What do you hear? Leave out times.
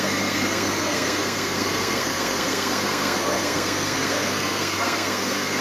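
Marble shot blasting machine running: a steady, loud mechanical drone with a low hum, as its motors and fans run and marble slabs are fed through on the roller conveyor.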